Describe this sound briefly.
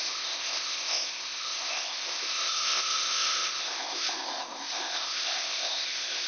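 Handheld angle grinder grinding metal: a hiss of the abrasive disc on the metal over a motor whine that wavers up and down in pitch.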